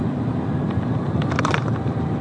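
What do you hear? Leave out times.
Heavy truck driving at steady cruising speed: a constant low engine and road rumble with faint steady tones over it. It is broken now and then by short, sharp clicks or knocks, about half a dozen of them.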